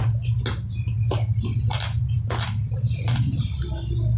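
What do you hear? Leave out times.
Close-up mouth sounds of chewing a mouthful of cheese ramen noodles: scattered wet smacks and clicks.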